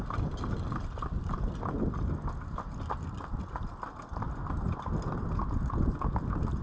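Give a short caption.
Hooves of a pair of harnessed driving horses clip-clopping on a tarmac road, the two horses' beats falling irregularly against each other, over a continuous low rumble.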